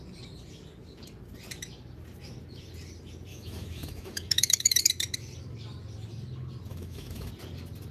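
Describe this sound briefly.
Lovebirds giving short bursts of rapid, shrill chattering.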